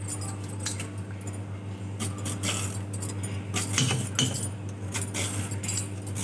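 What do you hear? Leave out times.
Hand vegetable peeler scraping strips of skin off a zucchini in repeated short strokes, with bangles clinking on the peeling wrist. A steady low hum runs underneath.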